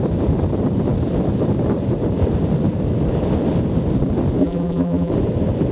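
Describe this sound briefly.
Wind buffeting a helmet-mounted camera microphone on a moving Junak M12 Vintage 125 cc motorcycle: a steady, loud low rumble that covers the engine.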